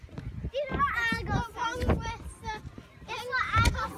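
A young child's high-pitched voice making short sounds that the recogniser did not take as words, from about a second in, loudest near the end.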